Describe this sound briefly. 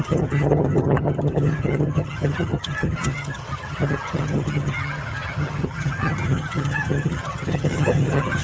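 A large flock of geese honking, many birds calling over one another in a continuous chatter, with a low rumble underneath.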